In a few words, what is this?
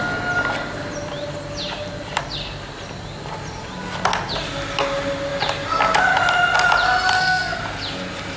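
rooster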